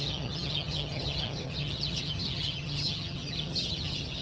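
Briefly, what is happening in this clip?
A flock of small birds chirping and chattering, with many quick high chirps overlapping in a dense, continuous chorus over a low steady rumble.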